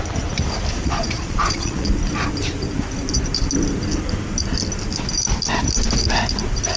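Dogs moving about on sand close by: a scatter of short, soft sniffs and scuffs with light high ticks mixed in, and no barking.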